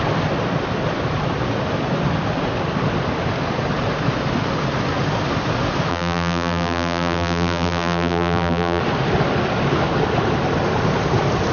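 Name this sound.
creek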